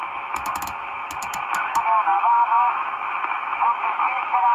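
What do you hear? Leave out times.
Marko CB-747 CB radio's speaker playing faint, garbled voices from distant stations buried in steady hiss, the sound thin and narrow.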